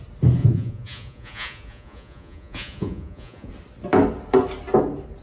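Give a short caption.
Refrigerator shelves and fittings being taken out of an open fridge, including a glass shelf. They clatter and knock against the fridge in a series of irregular clunks.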